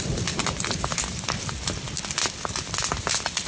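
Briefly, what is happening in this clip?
Small fir twig tips being snapped off by hand: a quick, irregular run of crisp snaps with rustling of the needles.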